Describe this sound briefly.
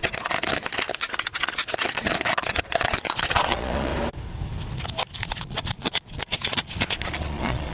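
A car tyre rolling slowly over objects on asphalt and crushing them: plastic cracking and snapping, crunching and scraping under the tread, and wet squashing as a package bursts. The sound changes abruptly several times as one crush gives way to the next.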